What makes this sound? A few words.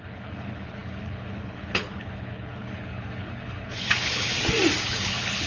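kitchen faucet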